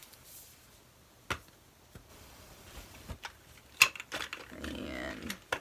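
Makeup palettes and their packaging being handled: a few sharp clicks and taps, the loudest about three and a half seconds in, then a short patch of rustling with more small clicks.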